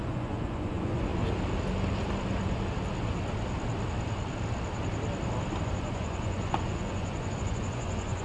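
Steady outdoor background of low vehicle rumble and traffic noise, with a high, evenly pulsing trill running through it and a faint click about six and a half seconds in.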